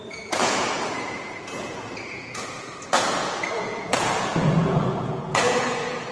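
Badminton rally: four sharp racket hits on the shuttlecock, echoing in the hall, spaced one to two and a half seconds apart.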